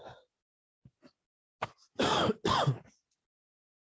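A person coughs twice in quick succession, just after a sharp click.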